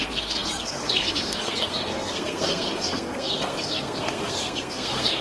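Many small birds chirping together, a continuous stream of short, high chirps over a steady background hiss.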